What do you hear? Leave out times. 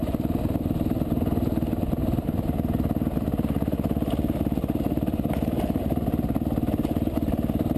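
Dirt bike engine running at a steady pace under way on a rough dirt trail, with no large revs.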